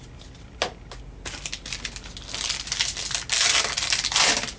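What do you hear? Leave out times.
Hockey trading cards being handled and flipped through by hand: two spells of rustling and crinkling, with a few sharp taps in between.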